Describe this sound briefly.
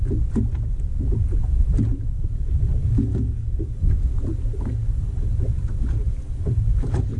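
Wind buffeting the microphone in a steady low rumble, with small waves slapping against a fiberglass bass boat's hull.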